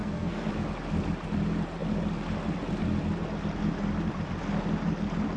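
Yamaha GP1800R SVHO jet ski's supercharged four-stroke engine running steadily at low, no-wake speed, a constant low hum, with wind buffeting the microphone.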